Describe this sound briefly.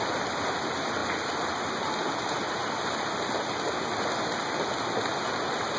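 Tropical rain falling steadily on garden foliage and ground, a dense even hiss.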